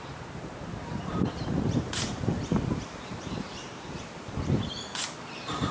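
Sony NEX-5R's shutter clicking once about every three seconds as it shoots a time-lapse, over quiet outdoor ambience; a single louder low knock comes about one and a half seconds in.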